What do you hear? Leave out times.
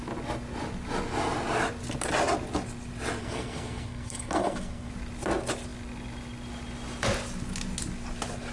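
Hands handling a plastic trim piece against a car's lower door panel: scattered taps and knocks with rubbing and rustling, as the piece is pressed on and the red liner is worked off its adhesive tape. A faint steady hum runs underneath.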